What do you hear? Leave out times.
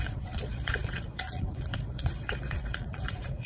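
A metal spoon clinks against a glass bowl as wontons are tossed in chili-oil sauce.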